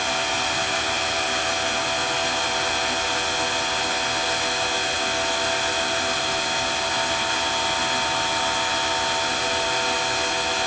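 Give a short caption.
Citizen B12 CNC Swiss-type lathe running its main spindle at speed with the synchronized rotary guide bushing turning: a steady whine of many held tones over a mechanical hum.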